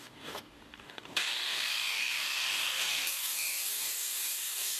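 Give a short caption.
Saw cutting into a zebrawood handle blank in rapid, even strokes.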